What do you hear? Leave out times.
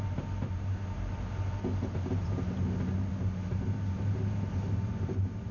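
Engine of the camera's vehicle running with a steady low drone under road and wind noise while driving in traffic. The engine note rises and falls a few times with speed.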